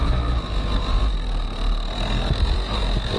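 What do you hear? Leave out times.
Yamaha YZ250X two-stroke single-cylinder dirt bike engine revving up and falling back again and again as the throttle is worked on the trail, with scattered sharp knocks over the running engine.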